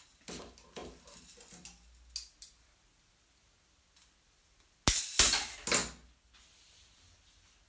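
Bonsai training wire handled with light rustles and clicks, then snipped with wire cutters about five seconds in: a sharp snap followed by a brief metallic clatter.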